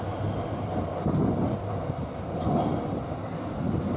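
Melbourne suburban train approaching through an underground station tunnel: a steady low rumble with a few heavier thuds from the wheels on the track.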